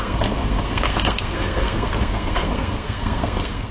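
Wood fire crackling in a small wood stove: scattered small pops and ticks, busiest about a second in, over a low steady rumble.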